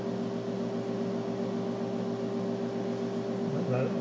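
Steady electrical hum from mains-powered bench equipment: a low buzz with one stronger, higher tone held unchanged, over a faint hiss.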